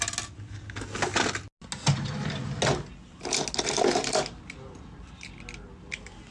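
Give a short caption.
Colourful metal keychains and key rings clink and rattle as hands rummage through them in plastic storage drawers. Short knocks and clicks of the plastic drawers are scattered among them.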